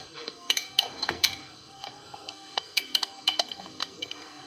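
Irregular small clicks and clinks of cut-glass candelabra parts being handled and fitted together by hand.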